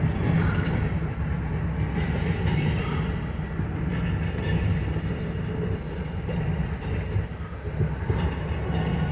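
Freight boxcars rolling slowly past on the near track: a steady low rumble of wheels on rail with a few faint clicks, heard from inside a parked car.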